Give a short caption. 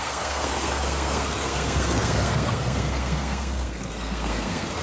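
Water rushing and splashing against the hull of a moving boat, heard close at the waterline, with a low rumble underneath.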